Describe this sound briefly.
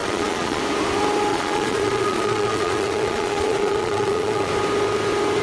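REIGNMAC RMM633 heavy-duty four-side moulder running.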